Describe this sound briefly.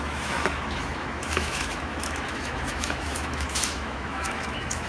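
A small clear plastic bag of spare shoelaces crinkling and rustling in the hand, with irregular crackles, over a steady low hum.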